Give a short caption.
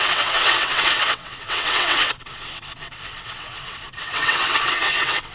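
A QFX R-35 pocket AM/FM/shortwave radio's speaker hissing with static.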